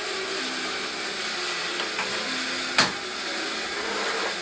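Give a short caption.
Small electric motor and plastic gears of a wired remote-control Paya toy Pegaso dump truck whirring steadily as it drives.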